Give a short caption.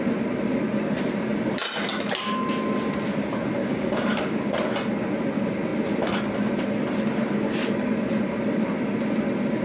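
Workshop machine sounds in three stretches: first a steady machine hum with scattered sharp metal clicks and knocks.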